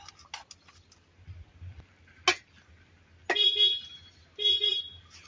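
Metal cookware clinking as rice is served from an aluminium pot, with one sharp clink about two and a half seconds in. A vehicle horn honks twice, each toot about half a second long, about three and a half and four and a half seconds in.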